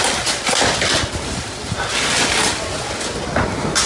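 Plastic wrap crinkling and rustling in a few short, soft scrapes as it is pulled off a tray of raw meat.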